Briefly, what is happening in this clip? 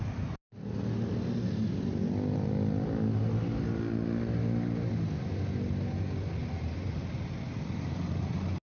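Dense stop-and-go road traffic: motorcycle, car and truck engines running together.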